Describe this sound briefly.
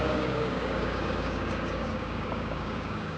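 Heavy off-road truck's diesel engine running.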